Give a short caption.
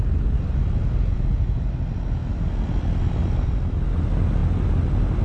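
2020 Goodman GSX14 2-ton air-conditioner condensing unit running just after its first startup of the season, its scroll compressor humming steadily under the rushing whoosh of the condenser fan, a smooth, healthy-sounding run.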